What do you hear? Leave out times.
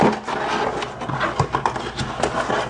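Toy playset box being unpacked: a thin plastic blister tray crinkling and rustling as it is handled, with scattered clicks and knocks from the plastic toy fruit pieces.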